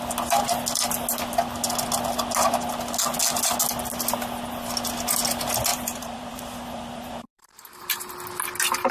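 Hands handling wires and crimped metal terminals at a tractor's ammeter and switch terminals: irregular small clicks and taps. The sound cuts out briefly about seven seconds in, then more clicks follow with one sharper knock.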